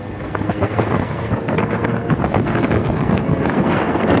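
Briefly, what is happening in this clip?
Wind buffeting the microphone of a camera on a moving motor scooter, with the scooter's engine running underneath.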